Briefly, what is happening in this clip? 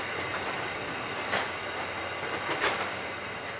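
Coal train's hopper wagons rolling past over a bridge, their wheels clicking over rail joints above a steady rolling rumble, with a faint steady high ringing.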